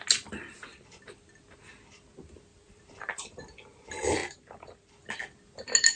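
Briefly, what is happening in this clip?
Eating and drinking at close range.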